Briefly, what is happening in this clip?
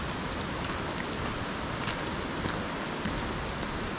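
Steady hiss of rain falling on wet forest.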